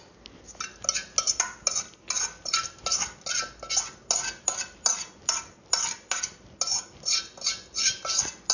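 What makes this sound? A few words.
spoon and pan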